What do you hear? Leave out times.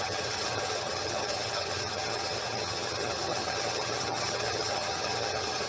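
Bench metal lathe running at a steady speed, its spindle and drive giving a steady hum while an insert tool turns down a small metal pin held in the chuck.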